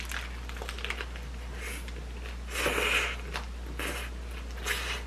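Close-up eating sounds: biting into and chewing a paper-wrapped salmon burrito, with a short rustling crunch about three seconds in and a few smaller ones.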